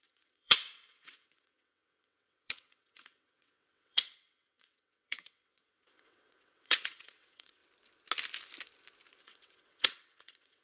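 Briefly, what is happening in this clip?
Hatchet chopping at the branches of a pine tree.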